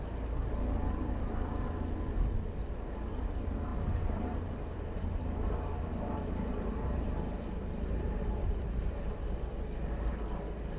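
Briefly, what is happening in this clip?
Steady wind rumble on the microphone of a moving bicycle.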